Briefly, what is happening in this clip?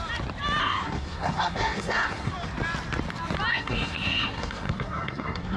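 Several spectators shouting and cheering in short, high-pitched calls, over the footfalls of runners passing on a dirt trail.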